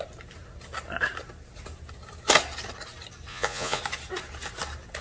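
Hands opening a cardboard trading-card box: scattered rustling and scraping of the cardboard flaps, with one sharp snap about two and a half seconds in.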